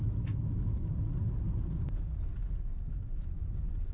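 A car driving along a gravel road, heard from inside the cabin: a steady, loud low rumble of tyres and engine, with a few faint clicks.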